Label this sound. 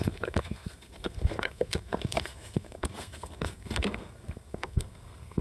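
clicks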